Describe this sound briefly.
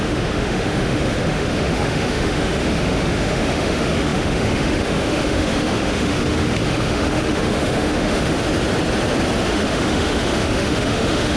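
Steady rush of river water spilling over a low dam and churning in the whitewater below it.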